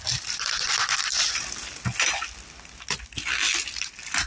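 Plastic bubble wrap being handled and crumpled: dense crinkling and crackling for about two seconds, then scattered crackles with a sharper click near the end.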